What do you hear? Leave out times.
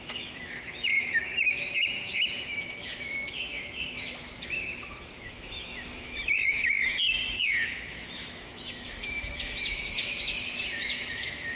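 Duckling peeping.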